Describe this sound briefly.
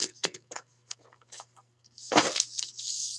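A cardboard trading card box being torn open and a card pack's wrapper ripped and crinkled, in a run of irregular tearing and rustling with a few sharp cracks.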